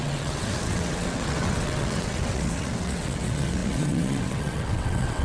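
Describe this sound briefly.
Road traffic.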